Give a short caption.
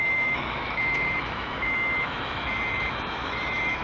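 Reversing beeper of a scale RC Mercedes-Benz SK 3544 8x8 dump truck's sound module, played as the truck backs up.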